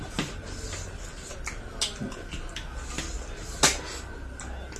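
Close-up eating sounds of someone eating snails: a handful of separate sharp smacks and clicks, the loudest a little under four seconds in.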